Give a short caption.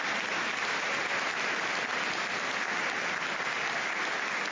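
Audience applauding steadily.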